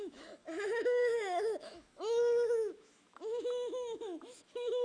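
A young child squealing and laughing in a string of long, high-pitched cries with short breaks between them.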